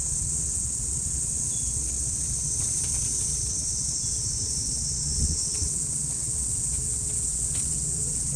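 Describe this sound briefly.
Steady high-pitched insect chorus.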